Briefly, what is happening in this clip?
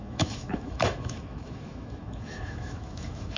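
A knife slicing through a partly frozen boneless pork butt on a cutting board, with a few sharp taps as the blade meets the board.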